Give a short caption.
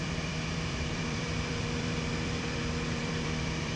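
1961 Piper PA-22-108 Colt in cruise flight, heard from inside the cabin: its four-cylinder Lycoming O-235 engine and propeller run at a constant, steady hum over the rush of air, with no change in pitch.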